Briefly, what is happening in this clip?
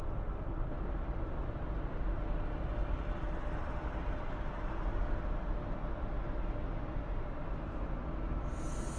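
Steady engine and road noise inside the cabin of a Fiat Fiorino van cruising at highway speed, heavy in the low end.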